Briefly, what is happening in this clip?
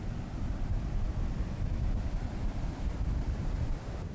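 Waterfall and rapids rushing.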